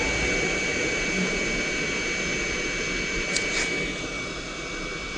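Hot air gun blowing steadily on a COF bonding area to soften it for removal: an even rushing hiss with a thin, steady high whine. Two faint clicks come about three and a half seconds in.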